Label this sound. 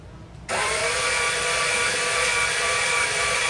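power tool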